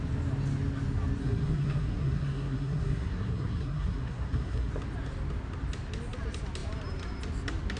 Gdańsk, Polska - IKM piknik 3
Nagranie zrealizowane podczas pikniku Instytutu Kultury Miejskiej